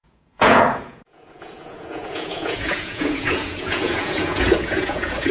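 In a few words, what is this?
spray paint can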